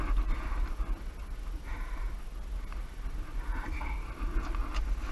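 John Deere 1023E compact tractor's three-cylinder diesel engine idling as a steady low rumble, with a few light metallic clicks near the end as the hitch pins are handled.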